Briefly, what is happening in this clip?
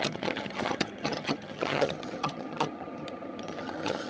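Irregular clicks, knocks and scrapes of a hand screwdriver and stiff cables being handled at a battery charger's screw terminal block.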